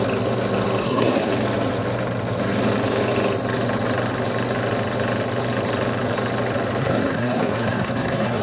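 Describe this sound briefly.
Benchtop drill press motor running steadily, spinning a dowel wrapped in terry cloth that polishes the CA finish in the crotch of a wooden slingshot fork.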